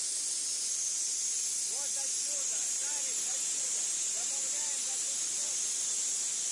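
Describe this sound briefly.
Plasma spray gun running after ignition: a loud, steady hiss of the plasma jet.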